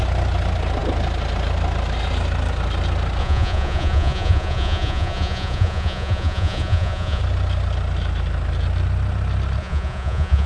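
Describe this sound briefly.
A UTB Universal tractor's diesel engine running steadily.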